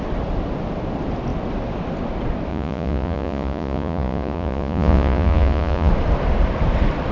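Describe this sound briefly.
Small waves lapping at a sandy shore under wind rumbling on the microphone.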